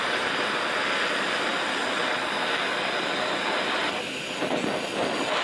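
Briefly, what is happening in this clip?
Handheld gas bottle torch burning with a steady hiss.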